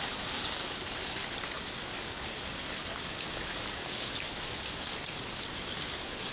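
Dogs running and chasing on grass: scattered soft footfalls and a few faint clicks over a steady outdoor hiss.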